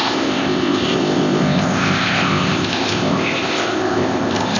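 Mud racing truck's engine running hard at high revs across a mud track, the pitch holding mostly steady with a brief dip about two seconds in.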